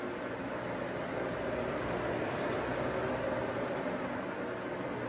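Dyson Ball Animal 2 upright vacuum cleaner running steadily as it is pushed over a rug, its motor and brush bar giving an even, unbroken hum.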